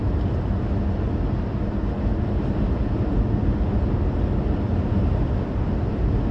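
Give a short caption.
Steady road noise inside a car cruising at highway speed: tyre and road rumble with a low drone, unchanging throughout.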